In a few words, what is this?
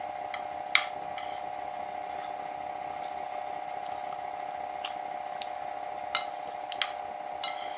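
fork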